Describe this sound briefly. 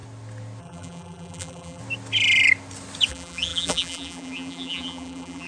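Young chicks peeping in short, high chirps scattered throughout.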